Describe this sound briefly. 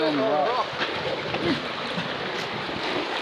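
Shallow creek water running steadily over rocks, with some splashing as an inflatable river tube carrying a man is shoved through the shallows.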